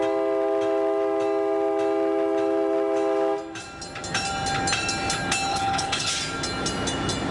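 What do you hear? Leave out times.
Napa Valley Wine Train diesel locomotive's air horn at a road grade crossing, heard from the cab: a short blast.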